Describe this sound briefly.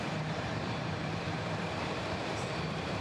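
Loaded auto-rack freight cars rolling past on steel rail: a steady, unbroken rumble of wheels on track.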